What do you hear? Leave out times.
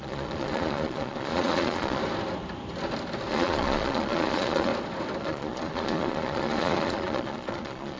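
Heavy thunderstorm rain pouring down as a steady, even rush.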